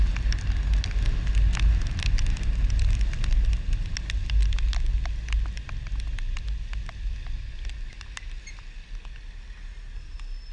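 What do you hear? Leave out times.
Motorcycle riding through heavy rain, heard on its camera microphone as a steady low wind rumble with raindrops ticking on the camera.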